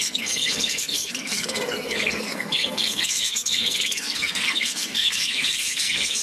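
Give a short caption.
A flock of budgerigars chattering and chirping in a continuous high-pitched din.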